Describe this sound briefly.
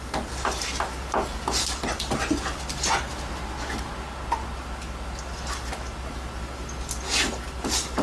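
Intermittent metal jingling and clicking from a dog's collar tags and leash clasp as the leash is clipped on and the dog moves, with a few light knocks in between.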